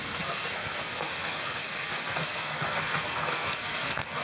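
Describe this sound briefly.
Steady rushing noise of skis gliding and scraping over snow, mixed with wind buffeting the microphone of a homemade action camera carried by the skier.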